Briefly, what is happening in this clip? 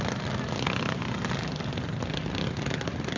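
Go-kart engines of the small 5 hp Briggs & Stratton kind buzzing as a pack of karts races around a dirt track.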